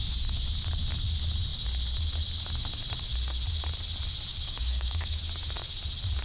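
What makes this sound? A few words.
animal chorus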